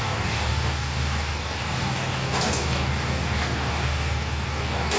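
Twin-turbo diesel engine of a 1949 Ford F1 truck idling with a steady low rumble. There are two brief sharp noises, a faint one about two and a half seconds in and a louder one just before the end.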